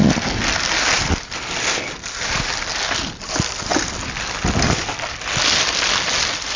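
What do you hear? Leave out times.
Plastic packaging wrap crinkling and rustling in waves as it is handled and pulled off a boom stand inside a cardboard box, with a few light knocks.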